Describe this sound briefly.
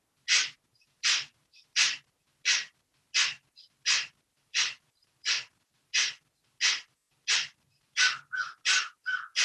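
A woman doing breath of fire.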